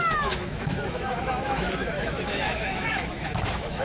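A volleyball struck hard during a rally: a loud slap at the start, a lighter one just under a second in, and another loud slap near the end, over steady crowd chatter. A high shout rises and falls right at the start.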